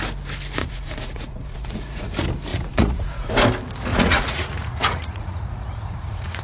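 Ute canopy side door being unlatched and swung up open: a handle lock clicking, then several sharp metallic clunks and knocks.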